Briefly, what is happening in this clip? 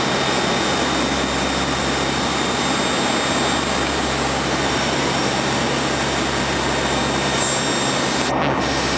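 Steady cockpit drone of a NOAA P-3 Orion's four turboprop engines and propellers in flight, with a constant high hum over a broad rushing noise.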